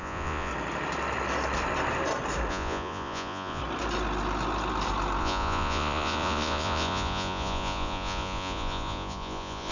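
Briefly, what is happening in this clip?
A truck engine running steadily.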